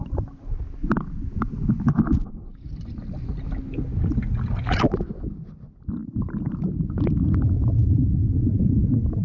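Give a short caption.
Underwater water noise around a scuba diver.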